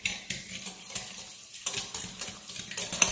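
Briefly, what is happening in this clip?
Eggs and sugar being beaten by hand in a bowl.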